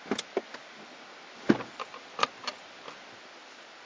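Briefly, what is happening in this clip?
Rear bench seat cushion of a 2021 Ford F-150 crew cab being lifted and handled: a run of sharp clicks and knocks from its latches and hinges.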